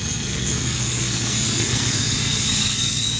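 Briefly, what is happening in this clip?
Diesel freight locomotive passing with its engine running loudly.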